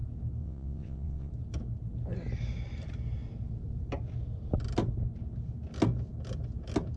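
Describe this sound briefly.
A 2000 Toyota 4Runner's engine idling steadily under the open hood.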